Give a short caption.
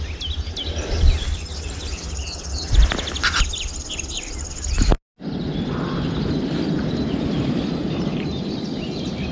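Outdoor riverbank ambience: a steady low rushing hiss with a few scattered bird chirps.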